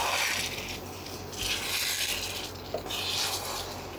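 A wooden spatula scrapes and stirs noodles around a frying pan in swishing strokes, about one a second.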